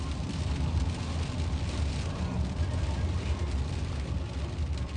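Inside a moving car in heavy rain: a steady low rumble of the car and tyres on the wet road, with rain hissing against the windshield and roof.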